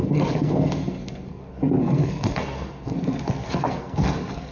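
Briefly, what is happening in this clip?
Hollow plastic bins and a film-wrapped plastic bucket being handled and set down on a counter close by: repeated knocks and thuds of plastic against plastic and the counter, with the rustle of plastic wrap.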